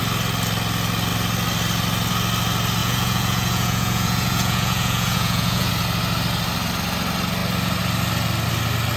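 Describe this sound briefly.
Zero-turn riding lawn mower's engine running steadily while it mows grass, a loud, even drone with a low hum.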